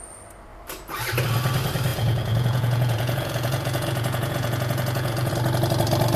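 Piaggio Zip two-stroke scooter engine with a de-restricted Yasuni C10 exhaust starting about half a second in, then idling steadily.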